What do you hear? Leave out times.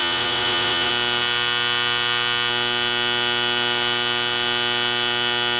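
TIG welding arc buzzing steadily as filler rod is fed into the weld pool.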